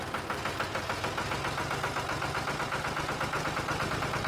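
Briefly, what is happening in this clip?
Tractor engine starting and running with a rhythmic beat.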